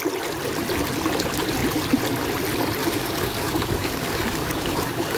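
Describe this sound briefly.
Water trickling and lapping along a kayak's hull as it moves over the river.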